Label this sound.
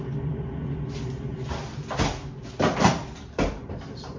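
car seat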